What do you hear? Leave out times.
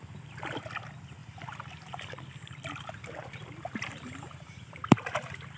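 Shallow water splashing and sloshing as a person wades through it.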